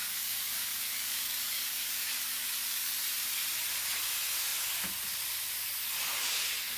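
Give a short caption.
Professional carpet-cleaning extraction tool working over carpet: a steady hiss of vacuum suction and water with a constant machine hum underneath.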